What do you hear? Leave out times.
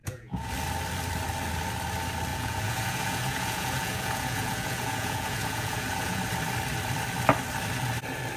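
Countertop blender running steadily, grinding dry contents, after a few clunks as its jar is set on the base.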